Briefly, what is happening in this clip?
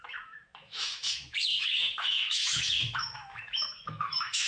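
Budgerigars in a nest box, chicks and parent birds, giving near-continuous raspy squawks mixed with short high chirps, close to the microphone inside the box. Soft low thumps come now and then.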